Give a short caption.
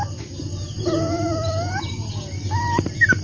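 Domestic chickens clucking and calling.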